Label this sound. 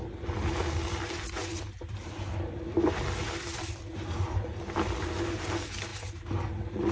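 gym chalk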